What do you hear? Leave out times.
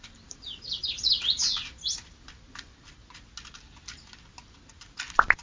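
Pigeons pecking grain from a plastic bottle feeder's tray: faint scattered tapping clicks.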